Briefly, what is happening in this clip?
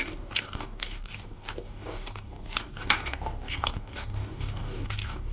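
Chewing and wet mouth smacking of a man eating mutton curry and rice by hand: many quick smacks and clicks throughout.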